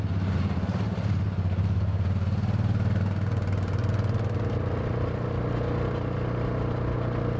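Four-wheeler (ATV) engine running steadily as it drives off at low speed. The engine note changes a little about halfway through.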